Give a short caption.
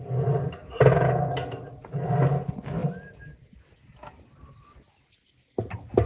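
Chickens clucking.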